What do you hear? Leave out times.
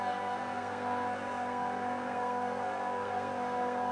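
Bank of industrial compressors running steadily: a loud, constant machine hum with several fixed tones held throughout.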